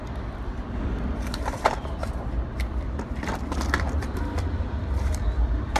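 Scattered sharp clicks and knocks of handling noise, the loudest about one and a half, three and a half and five and a half seconds in, over a low steady background hum.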